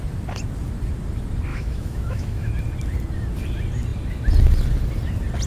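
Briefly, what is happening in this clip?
Scattered short chirps and calls from house sparrows and European starlings feeding on the ground.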